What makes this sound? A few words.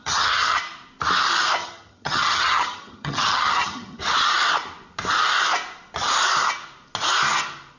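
trowel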